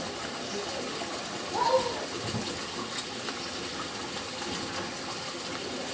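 Rice and pigeon peas boiling hard in broth in a metal pot, bubbling steadily, while a wooden spoon stirs and scrapes the bottom of the pot. A brief tone sounds about one and a half seconds in.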